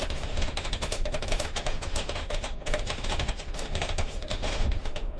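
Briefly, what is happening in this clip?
Fast typing on a computer keyboard: a quick, steady run of key clicks.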